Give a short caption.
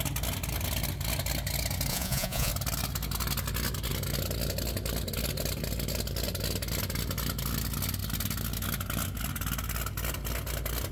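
Pontiac G8 GXP's cammed LS3 V8 idling through a straight-piped exhaust, a steady, deep, choppy idle from the aggressive camshaft.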